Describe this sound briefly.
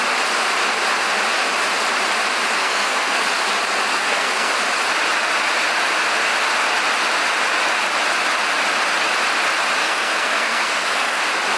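Steady rain, an even rushing hiss with no break.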